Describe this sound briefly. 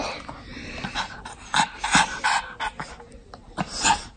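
Small dog panting in short, uneven breaths.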